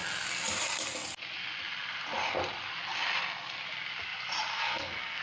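Vegetable fried rice being stirred and tossed in a dark metal kadai with two metal slotted spatulas: a few irregular soft scrapes of metal on the pan over a light steady sizzle.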